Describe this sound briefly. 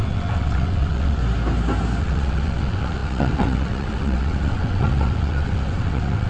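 Kintetsu express train running, heard from inside the car: a steady low rumble of wheels on rail and running gear, with a few faint clicks.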